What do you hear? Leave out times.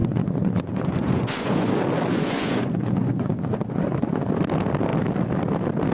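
Motorcycle engine running steadily at cruising speed under heavy wind noise on the microphone.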